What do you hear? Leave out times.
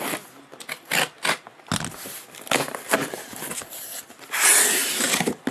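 A cardboard shipping case being opened and emptied: tape torn, flaps pulled back, and shrink-wrapped boxes slid out and set down, in irregular bursts of scraping, tearing and rustling.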